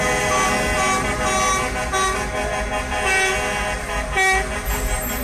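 Truck horns honking repeatedly, several steady tones at different pitches overlapping and breaking off, with one louder blast about four seconds in. A low diesel engine rumble runs underneath.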